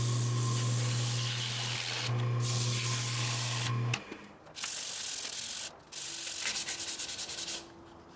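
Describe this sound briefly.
Sandpaper rubbing against a wooden bowl spinning on a lathe, in several stretches broken by short gaps. In two of the stretches a steady motor hum sounds underneath.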